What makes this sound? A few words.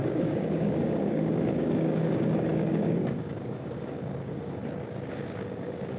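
boat engine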